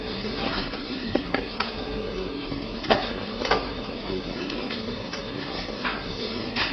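Kitten batting and biting at a twine rope on a fabric blanket: soft short rustles and a few light ticks, over a steady low hum.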